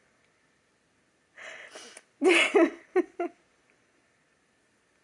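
A woman's brief laugh: a breathy outbreath, then a few short bursts of laughter about two and a half seconds in.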